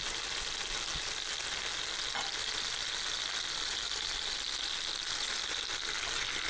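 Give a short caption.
Canned tuna sizzling in hot oil in a frying pan with onion-tomato masala.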